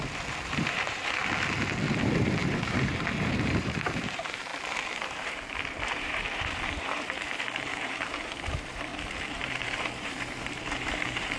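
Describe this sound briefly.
Bicycle tyres rolling over a dirt and gravel road: a steady crackling crunch.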